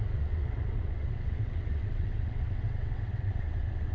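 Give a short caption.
Wind buffeting and road noise on a BMW C 400 X scooter in motion, heard through a camera on its windscreen: a steady low rumble.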